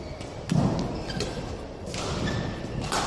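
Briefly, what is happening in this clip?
Badminton rackets hitting the shuttlecock back and forth in a fast doubles rally.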